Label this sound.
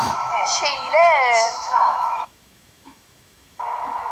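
voice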